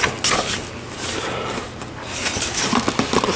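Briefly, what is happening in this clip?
Large glossy pages of a picture book being turned and smoothed flat: paper rustling and brushing, with scattered small scratchy taps.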